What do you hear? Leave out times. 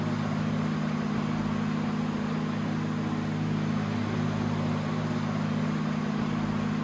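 Steady mechanical hum over rushing air from a ventilation or heating blower inside a tiled bathhouse.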